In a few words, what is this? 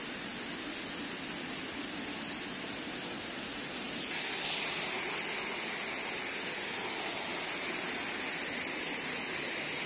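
stream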